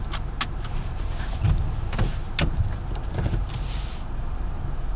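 Car engine running at low speed, heard from inside the cabin as a steady low rumble, with several irregular sharp clicks and knocks on top, the loudest about a third of the way in, and a brief hiss near the end.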